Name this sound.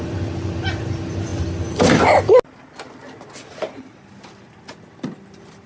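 cat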